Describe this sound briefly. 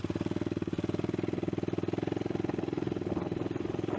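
ATV engine running under way, heard from the machine carrying the camera, its note shifting with the throttle as it rides across grass and onto a dirt trail.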